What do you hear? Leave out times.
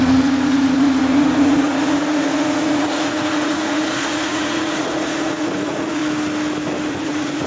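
Tow boat's engine running at high revs.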